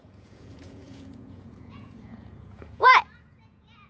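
A low, faint background rumble, then about three seconds in a single short, high child's vocal sound that rises and falls in pitch.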